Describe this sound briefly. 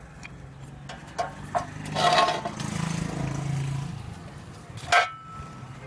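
Bent steel plate knocking and clanking against concrete and metal parts as it is handled and set down.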